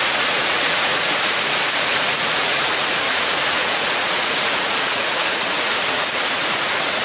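Mountain stream rushing steadily over rocks in small cascades.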